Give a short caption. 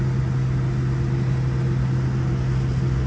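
Steady cabin drone of a Boeing 787-10 Dreamliner with its engines at idle, heard from inside the passenger cabin: a constant low hum with a few fixed tones above it.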